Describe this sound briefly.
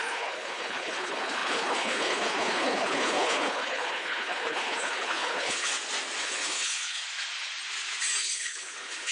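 Freight cars of a long train rolling past at speed, their wheels clattering over the rail joints.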